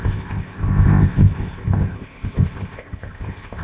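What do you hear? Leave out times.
Choppy sea splashing and washing over the bow of a sea kayak, with wind buffeting the microphone.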